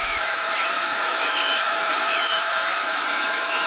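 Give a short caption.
After a moment of silence, insects drone steadily with a few short bird chirps over them.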